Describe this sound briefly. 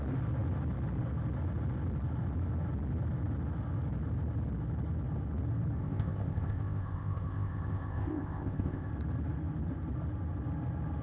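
Car driving at speed heard from a bumper-mounted camera: a loud, steady low rumble of engine, tyre and wind noise.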